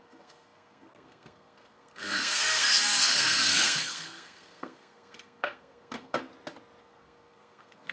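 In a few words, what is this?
miter saw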